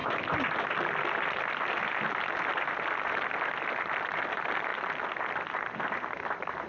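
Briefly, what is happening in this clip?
A large outdoor crowd applauding.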